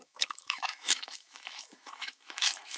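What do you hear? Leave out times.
Close-miked chewing of a mouthful of spicy stir-fried webfoot octopus and rice: a dense, irregular run of short mouth clicks and smacks without a break.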